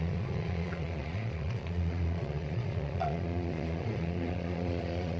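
Steady low machine hum, like a fan or cooker hood running. A little past halfway comes a single sharp metallic clink as a spoon knocks against the wok of lumpia filling.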